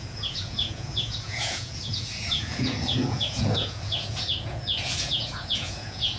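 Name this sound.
bird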